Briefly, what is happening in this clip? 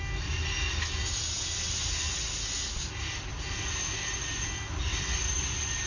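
Fiat-built Y1 diesel railcar heard from its driver's cab, running slowly along the track.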